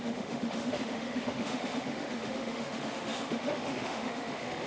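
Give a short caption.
Harz narrow-gauge steam locomotive pulling away, its exhaust beating in a quick even rhythm and steam hissing around its cylinders.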